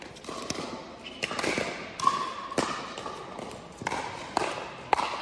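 Pickleball paddles striking a plastic ball, with the ball bouncing on the indoor court, in a doubles rally. About eight sharp knocks, spaced unevenly and coming faster in the second half.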